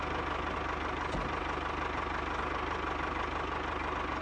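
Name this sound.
rooster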